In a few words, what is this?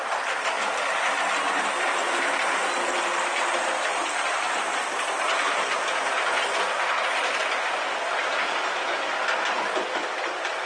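model train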